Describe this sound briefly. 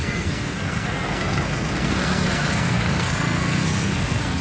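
Street traffic, with trucks and motorbikes passing, making a steady engine hum and road noise. Short bird chirps from caged birds sound every so often over it.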